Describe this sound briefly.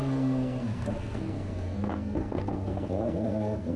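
Honda CB1000R inline-four motorcycle engine heard from the rider's seat.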